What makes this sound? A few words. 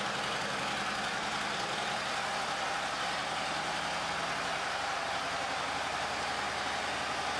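motorcycle engine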